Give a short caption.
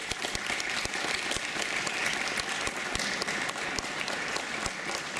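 An audience applauding.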